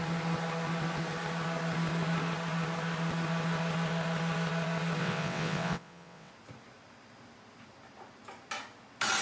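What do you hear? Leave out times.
Random orbital sander, its pad wrapped in a microfibre cloth, buffing furniture wax on a cast iron table saw top.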